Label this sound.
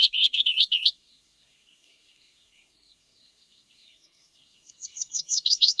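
bird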